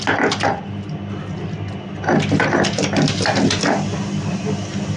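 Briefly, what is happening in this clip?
Stone roller pushed and rocked over a flat sil-batta grinding stone, crushing raw mango, mint, onion and chilli into a coarse chutney.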